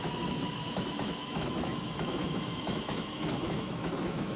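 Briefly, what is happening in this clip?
Keikyu 1000-series electric train pulling away from the platform.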